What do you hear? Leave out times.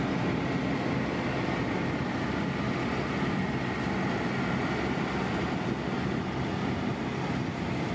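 Massey Ferguson combine harvester running while cutting grain, a steady machine drone that holds without a break.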